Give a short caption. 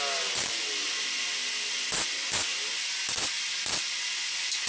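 Wire-feed welder arc crackling and sputtering as steel tubing is welded.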